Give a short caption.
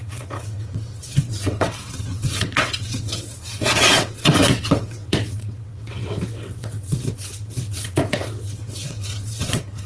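Potatoes being mashed with a metal wire-grid potato masher in a plastic bowl: irregular soft knocks and scrapes as the masher is pushed down again and again.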